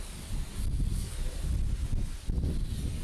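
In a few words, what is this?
wind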